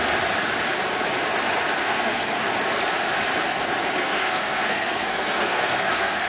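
Large ballpark crowd: a steady din of many voices at once, without a clear rhythm.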